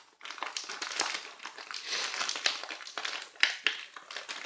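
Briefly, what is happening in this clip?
Plastic mailer bag crinkling and rustling in irregular bursts as it is cut open with a knife and the wrapped contents are pulled out.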